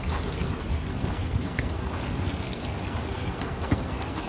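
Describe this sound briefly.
Steady rain with the low rumble of a vehicle driving on a wet road, and scattered raindrops ticking.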